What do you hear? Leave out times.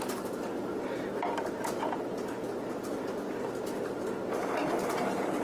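Sony CMT-EX22 mini hi-fi's vertical CD loader being opened, loaded with a disc and closed: a run of plastic clicks and clacks from the button, the sliding clear door and the disc going onto the spindle.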